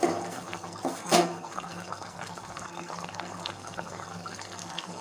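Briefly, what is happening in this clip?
Chicken curry bubbling in a kadai on a gas stove, the thick, reduced gravy boiling.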